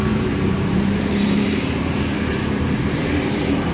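Steady low rumble of road traffic, with a vehicle engine's hum running under it.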